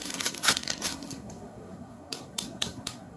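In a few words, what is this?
plastic packaging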